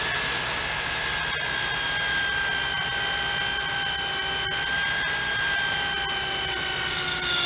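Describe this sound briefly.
Electric drill held in a StrongArm magnetic drill base, boring into the steel of a thin-skinned gun safe.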